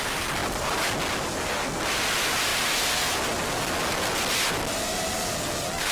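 FPV racing quadcopter in flight, heard through its own onboard camera: steady loud rushing of wind and propeller wash, with a thin motor whine that wavers up and down in pitch with throttle in the second half.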